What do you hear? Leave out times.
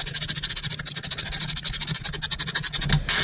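Socket ratchet clicking rapidly as a freshly loosened bolt on an outboard motor is backed out.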